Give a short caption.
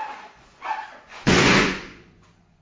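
A string of shorter scuffing and rubbing noises from handling a balloon.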